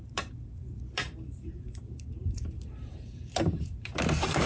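A few light clicks and ticks as straight pins are pulled from fabric trim and set down, two of them sharper, then fabric rustling and small items being handled, louder in the last second or so.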